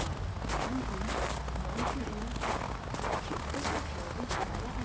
berlin hbf, approaching - berlin hbf, approaching by feet, snow
05.01.2009 19:30, approaching main station by feet, snow, -10°
Hauptbahnhof, 5 January, 19:30